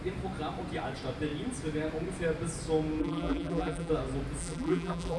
On a Boat near the Berliner Dom
Berlin, Germany, 22 August 2009, 09:57